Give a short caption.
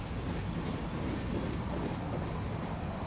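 Empty BNSF covered hopper grain cars rolling past, a steady rumble and clatter of steel wheels on the rail.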